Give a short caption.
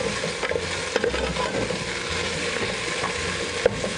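Sliced beef skin and onions sizzling in hot oil in a pressure cooker pot as they are stirred with a wooden spatula. The spatula scrapes through the pieces and clicks against the pot now and then.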